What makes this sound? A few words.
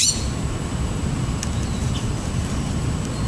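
bird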